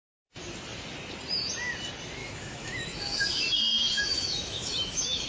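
Small caged birds chirping and twittering, many short high calls overlapping over a steady background hiss; the sound begins a little under half a second in.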